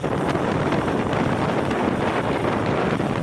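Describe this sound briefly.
Motorboat running at speed while towing a banana boat, its engine noise mixed with wind buffeting the microphone and water churning in the wake; steady throughout.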